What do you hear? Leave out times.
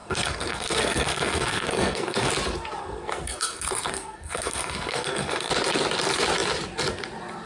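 A plastic chip bag crinkling as a hand rummages in it, mixed with crunching as potato chips are bitten and chewed, in irregular bursts with short pauses.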